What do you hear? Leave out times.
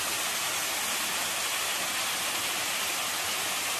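Steady rush of mountain stream water cascading over boulders and a waterfall falling down a rock face.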